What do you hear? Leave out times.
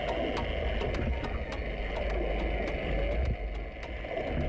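Underwater sound picked up by a camera: a low rumble of moving water with many sharp clicks scattered throughout.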